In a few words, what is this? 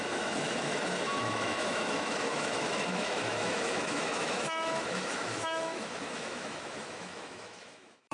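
train horn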